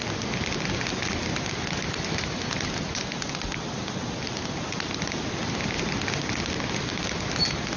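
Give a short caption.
Wood campfire crackling steadily, with dense irregular pops and snaps.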